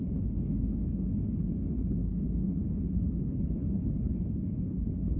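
Airliner engine and airflow noise heard inside the passenger cabin during takeoff: a loud, steady, deep rumble that does not change.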